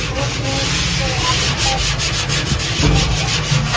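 A scrub sponge wiping canola oil over the inside metal wall of a barrel smoker, a quick run of rubbing strokes. There is a soft bump about three seconds in.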